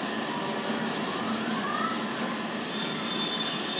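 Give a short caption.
Marker pen rubbing on a whiteboard as it writes.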